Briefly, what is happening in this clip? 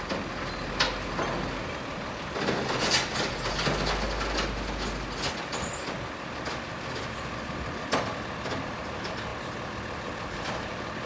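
Automated side-loader garbage truck on a Crane Carrier (CCC) chassis running steadily while it works the curb, with several short hisses and clanks.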